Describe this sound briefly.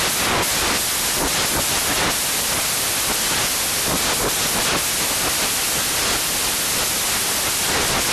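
Loud steady hiss like static, with a few brief crackles.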